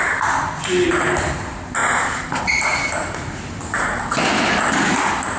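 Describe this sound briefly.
Table tennis rallies: the ball clicking back and forth off the paddles and the table in quick runs, with short pauses between points.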